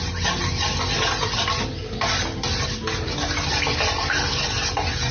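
A metal spoon stirring cold milk in an aluminium saucepan, scraping and swishing steadily against the pan as arrowroot powder is mixed in.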